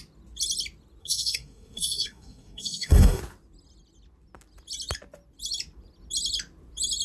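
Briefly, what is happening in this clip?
Budgerigar chicks begging while being fed.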